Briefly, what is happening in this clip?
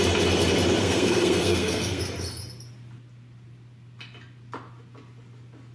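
Homemade toroidal coil winder running: a small motor fed from a battery charger turns the large metal winding ring through a polyurethane O-band belt, giving a loud, rough running noise, which the builder puts down to loose objects.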